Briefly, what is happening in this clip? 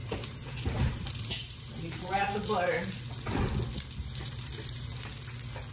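Patties and buttered bun halves sizzling steadily in a frying pan. A metal spatula scrapes and knocks against the pan now and then as the sandwiches are flipped.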